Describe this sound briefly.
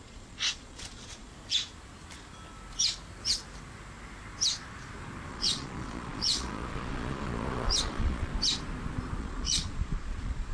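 Male satin bowerbird calling: a string of short, sharp high notes.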